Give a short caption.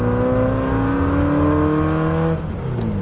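Ferrari 348ts V8 engine accelerating through the gears, heard from inside the cabin.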